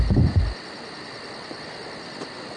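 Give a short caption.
Steady night chorus of crickets and other insects chirping.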